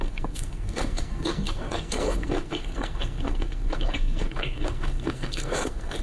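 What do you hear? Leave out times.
Close-miked chewing and biting of soy-sauce-marinated shrimp, with many small wet mouth clicks throughout.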